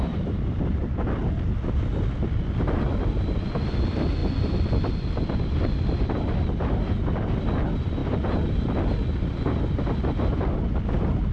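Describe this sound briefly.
Airflow buffeting the microphone during a paraglider flight, a steady loud rushing rumble. A faint high thin tone runs through it, rising slightly and falling back a few times.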